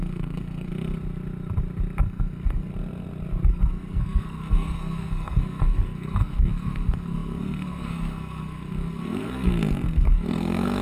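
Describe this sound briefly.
Dirt bike engine running under throttle while riding.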